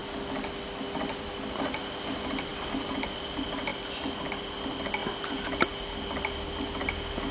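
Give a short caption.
Small Ross-yoke Stirling engine running steadily.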